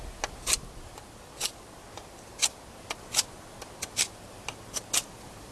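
Schrade SCHF10 fixed-blade knife shaving curls off a wooden stick to make a feather stick: short, sharp scraping strokes at uneven intervals, about two a second. Its edge is no longer very sharp.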